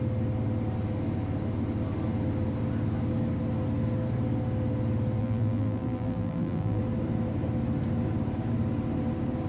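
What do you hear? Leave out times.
Cog railway railcar running uphill, heard from inside the passenger cabin: a steady low rumble with a constant hum and a faint high whine from the drive.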